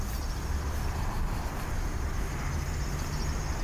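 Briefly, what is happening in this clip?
Outdoor ambience with a steady low rumble and a faint high hiss.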